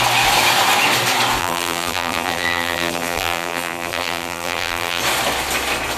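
Sectional garage door running down its tracks under its electric opener: a steady rumble with rattling and clicking from the rollers, which stops near the end. The door only closes fully when helped down by hand, which the owner puts down to worn rollers that need lubricating.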